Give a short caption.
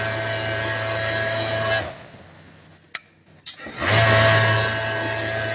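Industrial overlock (serger) sewing machine running at speed while stitching denim seams.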